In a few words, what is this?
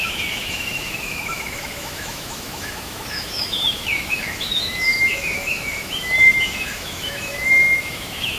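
goose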